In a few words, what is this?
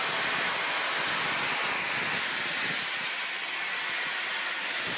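steam locomotive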